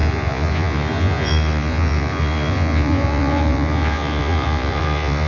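Heavy diesel engine running with a steady low rumble.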